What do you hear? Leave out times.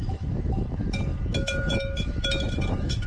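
A cowbell on a grazing cow clanking over and over with a sustained metallic ring, over heavy low wind rumble on the microphone.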